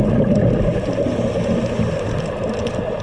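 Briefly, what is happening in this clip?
Muffled underwater sound picked up by the diver's camera.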